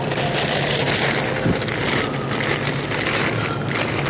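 Plastic produce bags of Roma tomatoes crinkling and rustling as a gloved hand handles them, over a steady low hum.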